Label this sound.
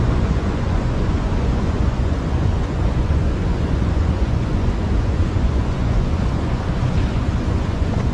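river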